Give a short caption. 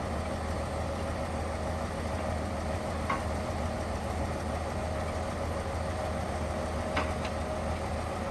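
Heavy diesel engines of a crawler bulldozer and a log truck idling steadily, with two faint metallic clicks.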